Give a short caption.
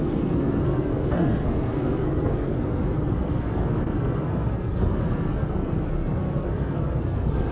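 Riding a motor scooter in dense city motorbike traffic: a steady low rumble of engine and road noise, with other motorbikes and cars passing.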